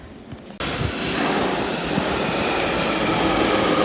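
London Underground Jubilee line train (1996 stock) at the platform: a steady rumble and rush of train noise that comes in suddenly about a second in and holds.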